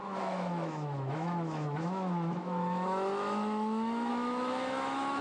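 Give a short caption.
Rally car engine heard from inside the cockpit at speed, held high in the revs and climbing slowly, with several sudden drops and pick-ups as the driver lifts and changes gear.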